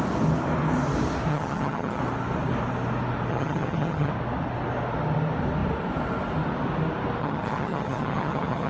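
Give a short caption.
Steady running noise inside a Kawasaki Heavy Industries C151 metro car moving through an underground tunnel: a low hum over a continuous rumble.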